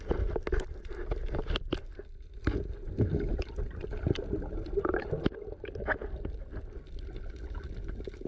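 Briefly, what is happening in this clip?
Water gurgling and sloshing, muffled and low, with scattered knocks.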